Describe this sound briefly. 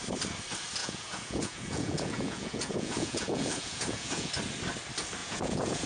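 Steam locomotive working a goods train past.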